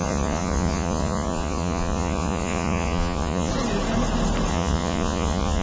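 Heavy truck engine idling steadily, a low even rumble under a constant hiss.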